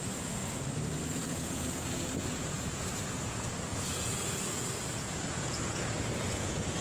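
Steady city street traffic noise: the engines and tyres of cars and vans on the road, with one small click a little over two seconds in.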